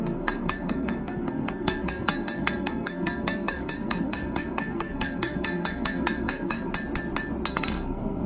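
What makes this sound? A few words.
hammer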